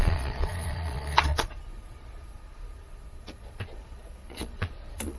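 Mini lathe running with a steady low hum that stops about one and a half seconds in, followed by scattered metallic clicks and knocks of a T-handle chuck key being fitted and turned in the three-jaw chuck.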